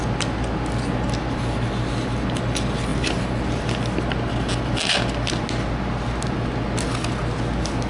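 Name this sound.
plastic sheet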